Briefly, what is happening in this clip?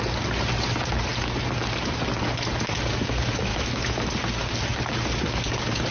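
Steady rain falling, the first rain of approaching Hurricane Ian, with a constant hiss and many small drop ticks scattered through it.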